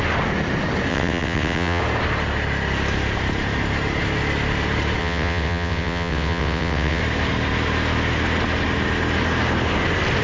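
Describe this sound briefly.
Go-kart engine running steadily at speed, heard from the driver's seat.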